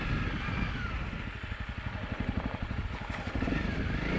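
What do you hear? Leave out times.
Honda CRF250 Rally's single-cylinder engine running under way, rising and falling in pitch with throttle and gear changes.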